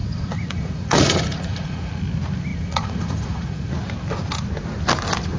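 A single shotgun shot about half a second in, sharp with a short ringing tail, followed by a few faint clicks and knocks.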